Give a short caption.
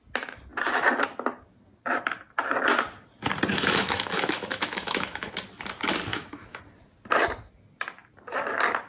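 Plastic pieces of a Nina Ottosson Dog Hide N' Slide puzzle being slid and lifted by hand while treats are hidden in it: irregular short clacks and knocks.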